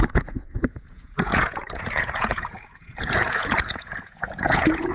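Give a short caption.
Sea water sloshing and gurgling around a camera held at the surface beside a moving boat, in loud, irregular surges with short lulls.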